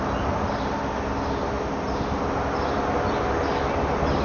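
Distant drone of a Cessna 172S Skyhawk's four-cylinder piston engine and propeller, steady as the plane climbs away, with faint bird chirps over it.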